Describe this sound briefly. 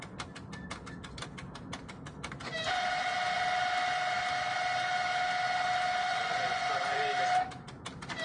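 Train horn sounding in the cab.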